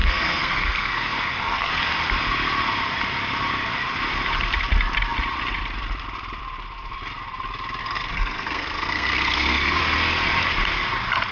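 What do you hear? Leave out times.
Dirt bike engine heard from an onboard camera while riding a motocross track, the revs rising and falling with the throttle and easing off several times. Sharp knocks from the bike hitting bumps come through now and then.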